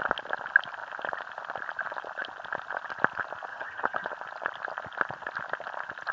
Anykščiai, Lithuania, river underwater
hydrophones in river's flora
Anykščių rajono savivaldybė, Utenos apskritis, Lietuva, 1 August